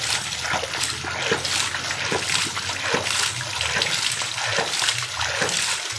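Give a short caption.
Hydraulic ram pump built from 4-inch PVC pipe starting up.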